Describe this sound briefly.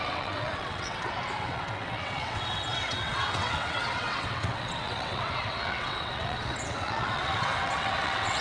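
Indoor volleyball rally: hard hits on the ball.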